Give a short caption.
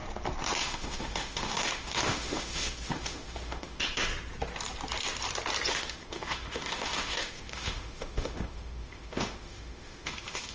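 Foil wrappers of 2020 Panini Chronicles baseball card packs crinkling and tearing as they are opened by hand, in repeated bursts, over a faint steady low hum.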